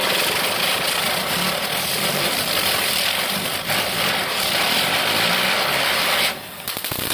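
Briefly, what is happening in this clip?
Diwali firecrackers going off one after another as a burning matchstick chain reaches them: fountain crackers spraying sparks with a dense crackling hiss.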